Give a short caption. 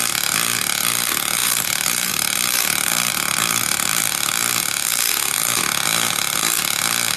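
Double-pulse MIG welding arc laying 5356 aluminum wire onto an aluminum piston from a Stel Iron MIG 303SP push-pull gun: a steady hiss with a fast, even throb from the double pulse.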